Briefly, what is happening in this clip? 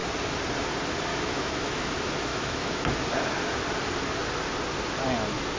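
Steady rushing noise from the shop's air conditioner running.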